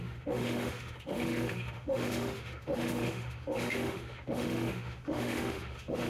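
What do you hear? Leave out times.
Whirlpool WTW4816 top-load washer agitating a load in water on its Super Wash cycle.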